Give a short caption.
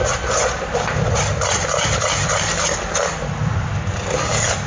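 A metal spoon scraping and clinking against an aluminium pot in quick, irregular strokes while sugar is stirred as it caramelises.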